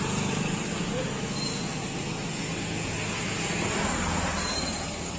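Steady mechanical hum with a constant hiss of background street noise, slowly easing off toward the end.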